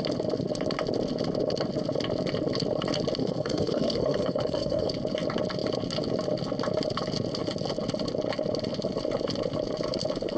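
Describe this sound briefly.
Underwater ambience picked up by a submerged camera: a steady, muffled water rush with a dense, irregular crackle of fine clicks throughout.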